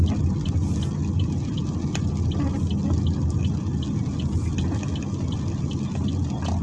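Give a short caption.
Car driving on a rain-wet road, heard from inside the cabin: a steady low engine hum under the hiss of tyres on wet pavement, with scattered faint ticks.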